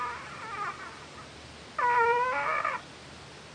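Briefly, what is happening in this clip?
White Pomeranian whimpering in its sleep.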